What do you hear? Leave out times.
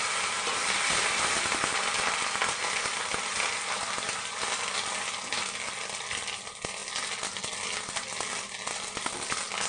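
Neem leaves frying in hot oil in a wok.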